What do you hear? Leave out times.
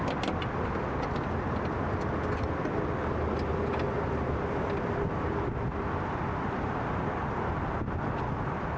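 Steady vehicle noise with a few faint light clicks.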